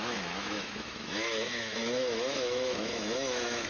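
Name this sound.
motorcycle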